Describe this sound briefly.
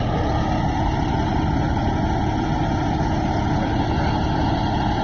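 Tree spade truck's engine running steadily, with a faint steady hum under the noise.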